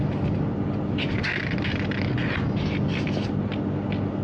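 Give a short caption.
Paper pages of a small photobook being handled and turned.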